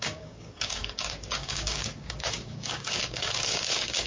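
Clear plastic bag crinkling and rustling as a bundle of paper banknotes inside it is handled. One sharp click comes about a quarter second in, then the crackling grows denser and louder toward the end.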